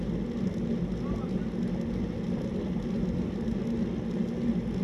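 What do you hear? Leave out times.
Steady wind rumble buffeting the microphone of a camera on a moving road bike, mixed with road noise. One sharp click late on.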